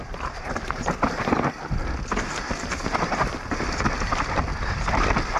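Mountain bike descending a rough dirt trail: tyres rolling and crunching over stones and roots, with the bike rattling in a dense stream of quick knocks and clicks over a low rumble.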